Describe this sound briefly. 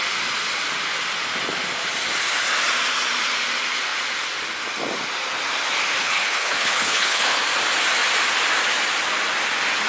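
CAF Urbos 3 tram passing close by, its wheels and running gear making a steady hiss that swells and eases a little as the cars go past.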